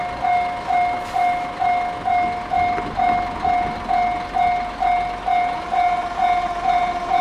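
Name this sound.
level crossing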